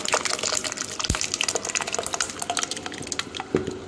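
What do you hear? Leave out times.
Thick mashed dal being poured from the cooker into simmering sambar in a clay pot: wet splashing and plopping.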